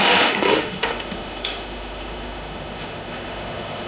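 A few sharp clicks as keys on a signal box's desk control panel are pressed, over a steady low electrical hum.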